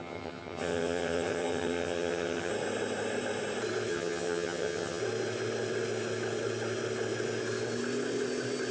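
Commercial high-powered blender running. It jumps to a louder, higher speed about half a second in, then holds steady while pureeing a thick, creamy coconut sauce.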